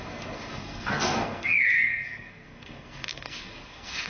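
Doors of a 2002 Otis traction elevator sliding shut after the door-close button is pressed: a rush of noise about a second in, then a short, loud high tone that falls slightly in pitch.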